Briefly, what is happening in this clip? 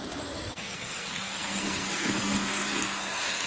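Kato N scale model train, a P42 Genesis locomotive pulling Amfleet cars, running on track: a steady rushing of small metal wheels on the rails over a low motor hum.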